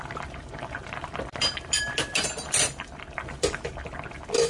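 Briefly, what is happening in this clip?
A utensil clinking and scraping against a pot as a stew is stirred, over a steady simmer.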